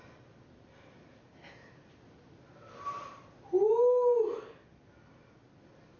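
Breathing of a woman doing bicycle crunches, with a louder breathy exhale about two and a half seconds in. It is followed by a short, high, voiced sound that rises and then falls in pitch, lasting under a second.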